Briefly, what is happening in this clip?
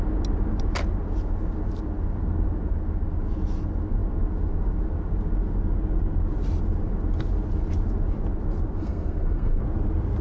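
2019 Mercedes C200d estate's four-cylinder diesel cruising at highway speed: a steady low drone of engine and road noise.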